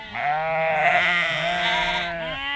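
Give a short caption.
A flock of sheep bleating, several calls overlapping, each with a quavering pitch.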